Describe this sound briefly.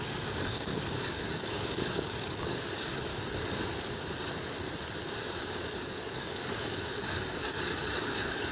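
Consumer ground fountain firework spraying sparks with a faint, steady hiss.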